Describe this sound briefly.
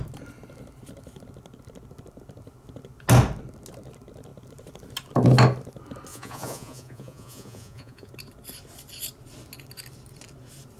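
Five sharp knocks at uneven gaps, the fourth slightly longer, from metal hand tools striking a hard workbench, as when a hollow punch is hammered through rubber to cut small seal discs.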